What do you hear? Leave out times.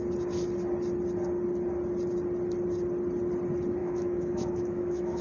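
A steady droning hum with a low rumble underneath, the loudest sound throughout. Over it, light repeated scratching of a rubber grooming glove rubbing a dog's coat.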